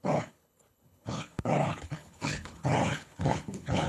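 Cardigan Welsh Corgi growling in short bursts: one near the start, then after about a second's pause a rapid run of two or three growls a second, the dog worked up into a frenzy over a cabbage core.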